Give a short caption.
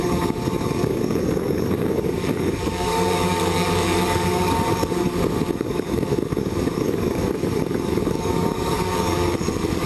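Multirotor drone's electric motors and propellers whirring steadily, heard from a camera on the drone, with a rushing low noise under a whine that wavers up and down in pitch as the motors change speed.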